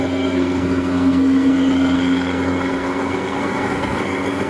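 Kubota DC-105X rice combine harvester running steadily under load close by: the diesel engine's even drone mixed with the rattle of the threshing machinery as it harvests.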